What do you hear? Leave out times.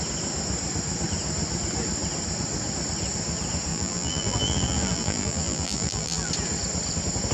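Steady high-pitched buzzing of insects.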